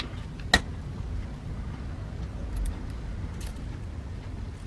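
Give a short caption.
Small metal clicks and taps from handling the aluminium gear-head cover of a Metabo angle grinder as it is lifted off the housing.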